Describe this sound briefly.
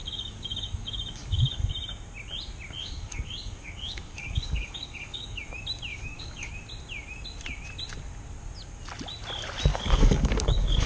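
Songbirds chirping and singing in repeated short phrases.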